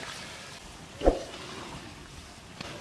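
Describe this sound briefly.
Fish curry frying in a large metal pan.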